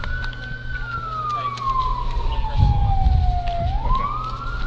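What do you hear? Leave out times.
Police car siren in wail mode.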